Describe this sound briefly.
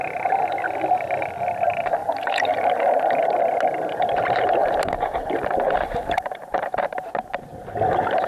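Scuba regulator breathing heard underwater through an action camera's waterproof housing.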